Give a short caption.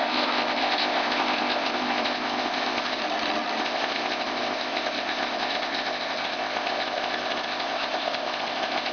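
ТВ-6 school screw-cutting lathe running, with the spindle and chuck turning and the carriage traversing under power feed.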